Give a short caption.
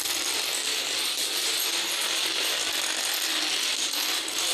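Small marbles drop and roll down a board of wooden slats, making irregular clicks and short clatters.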